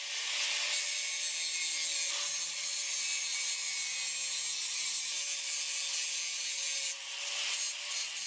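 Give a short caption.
Angle grinder grinding down a weld on a steel tube, a steady hiss over a steady motor whine.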